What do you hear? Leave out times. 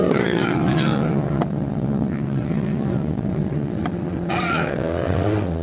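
Dirt-track racing motorcycles running hard, the engine pitch rising and falling as the riders go through the turns.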